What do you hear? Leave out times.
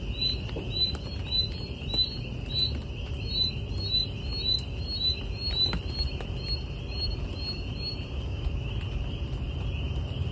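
Night-time chorus of insects.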